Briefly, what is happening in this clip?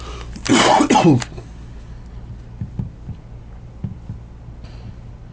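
A person coughing.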